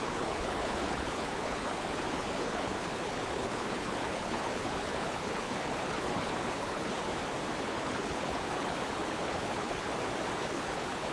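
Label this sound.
waterfall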